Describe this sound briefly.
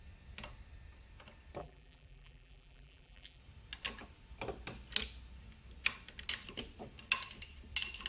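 Irregular sharp metallic clinks and clicks of a socket wrench and pulley-holding tool against a scooter's CVT drive pulley as its nut is tightened.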